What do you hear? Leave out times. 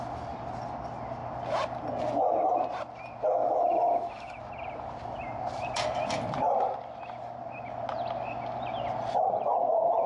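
A dog barking over and over at irregular intervals, short loud barks, some in quick runs of two or three, over a steady low hum.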